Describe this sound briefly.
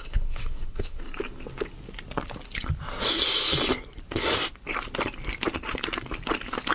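Close-up eating sounds: a person chewing and biting into sticky, sauce-glazed eel and glazed chicken pieces, with a steady run of wet mouth clicks and crunches. There are a few louder smacks along the way.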